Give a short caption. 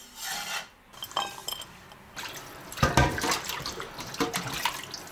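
Water sloshing and splashing in a basin as the soaked bigeye tuna eyes are handled, with a few knocks of the bowl or dish.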